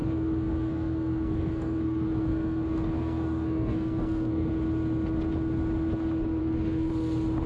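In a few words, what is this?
boat motor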